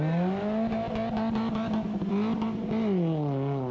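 Maruti Suzuki Gypsy engine revved hard with the 4x4 stuck in deep mud: the pitch climbs in the first half second, is held high for a couple of seconds, then drops back near the end as the throttle is eased.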